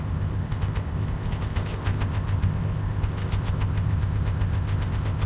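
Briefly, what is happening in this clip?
Diesel engine of a 1986 Ford LTL 9000 truck running under way, heard inside the cab, a deep steady drone.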